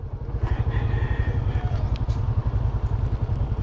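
Motor scooter engine idling with a steady low pulse.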